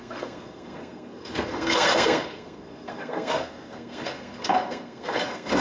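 A kitchen drawer sliding open with a rattle of its contents, then several knocks and clunks of objects being handled.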